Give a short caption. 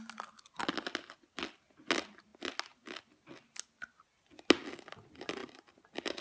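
A person biting into and chewing dry chunks of edible Ural clay: sharp, crisp crunches in clusters, with quieter pauses and a few brief low hums between bites.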